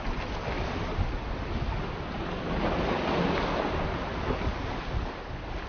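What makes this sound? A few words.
surf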